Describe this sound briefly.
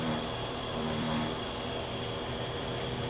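Pen-style rotary tattoo machine running with a steady buzzing hum while shading fake skin.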